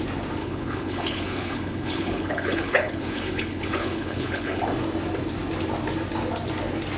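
Used engine oil running through a drain hose into a plastic oil jug, a steady trickle over a constant low hum, with a brief knock about a third of the way in.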